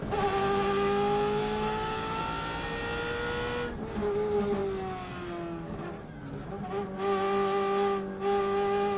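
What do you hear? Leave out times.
Ferrari V8 engine of a Subaru Impreza rally car at full race effort, heard from a camera mounted on the car. The engine note climbs and falls with the throttle and drops sharply several times.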